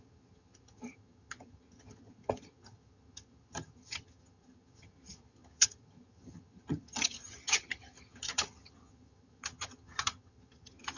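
Fingers pressing a cotton wick into the edge of a honeycomb beeswax sheet on a wooden table: faint, irregular clicks and ticks, a few bunched together past the middle.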